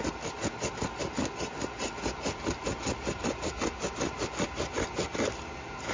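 Hand-held orange-handled blade sawing and scraping through a foam skull in rapid short strokes, about five a second, with one louder stroke near the end.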